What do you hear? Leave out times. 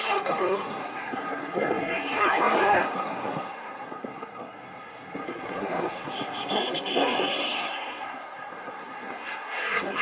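Lorries and a fire engine drive past, sounding their horns over the engine and tyre noise.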